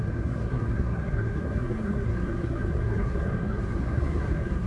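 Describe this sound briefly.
Steady road and engine rumble inside a diesel wagon's cabin while driving, with a few faint steady high tones over it.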